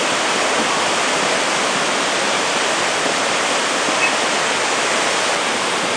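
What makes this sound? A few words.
river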